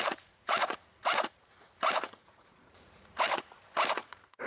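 Airsoft rifle firing six short, sharp bursts at uneven intervals, about half a second to a second and a quarter apart.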